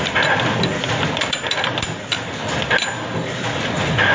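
Scattered small metallic clicks and light knocks of the dampening roller's end fittings on a Heidelberg GTO offset press being handled by hand as the roller is worked loose from its seat, thinning out about three seconds in.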